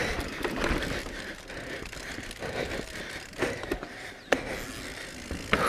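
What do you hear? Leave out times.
Cube Stereo Hybrid 140 SLT electric mountain bike descending a rough forest trail at race speed: continuous rattling and clattering of the chain, frame and components with irregular knocks as the tyres hit rocks and roots, over the hiss of tyres on dirt.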